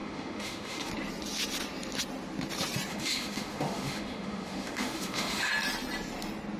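Metal collector's tin and its lid being handled and closed: a series of light taps and clinks, with one sharp click about five seconds in and a short scraping rustle just after, over a faint steady hum.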